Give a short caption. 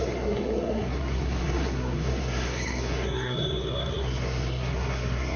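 Hydraulic excavator's diesel engine running steadily, heard from inside the operator's cab as the machine digs and swings a bucket of soil.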